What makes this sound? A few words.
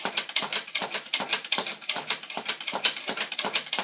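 speed bag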